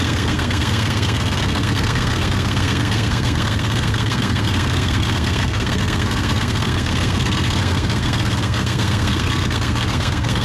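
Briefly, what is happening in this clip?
Nitro drag-racing Camaro's engine idling steadily through its open exhaust headers on its first start-up.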